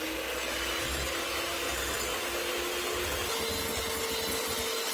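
Mandine electric hand mixer whipping egg whites in a glass bowl: the motor runs with a steady whine over the whirr of the beaters. About three and a half seconds in, the whine steps up to a higher pitch.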